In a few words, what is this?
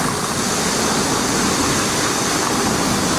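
hiss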